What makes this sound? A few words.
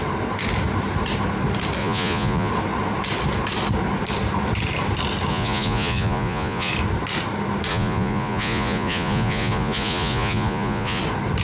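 cowrie shells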